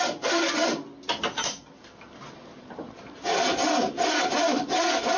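Wooden frame saw with a narrow steel blade cutting very hard wood in quick back-and-forth strokes, each stroke rasping with a steady ringing note from the blade. The strokes stop for about two seconds after the first second, with a few light knocks, then pick up again. The blade barely bites into the hard wood, so many of the strokes are wasted.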